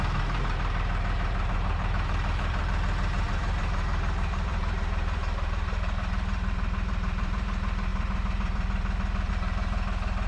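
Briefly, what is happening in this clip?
Deutz-Fahr 55F Keyline tractor's diesel engine running steadily.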